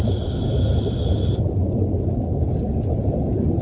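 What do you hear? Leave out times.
Underwater recording.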